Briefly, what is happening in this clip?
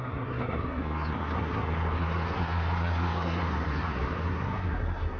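Motor vehicle passing along the street.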